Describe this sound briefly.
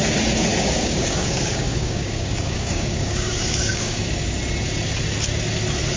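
An engine running with a steady low hum.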